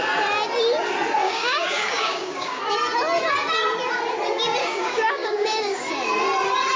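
Many schoolchildren talking and shouting at once in a crowded classroom: a continuous din of overlapping young voices.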